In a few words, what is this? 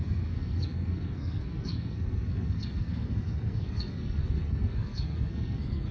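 bird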